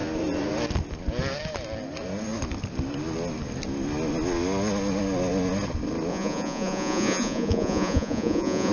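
Enduro dirt bike engine heard close up from the bike itself, its pitch rising and falling over and over as the throttle is worked on the rough trail, with a few sharp knocks from the bike over the bumps.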